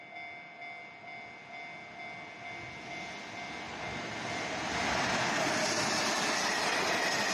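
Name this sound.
level crossing, freight train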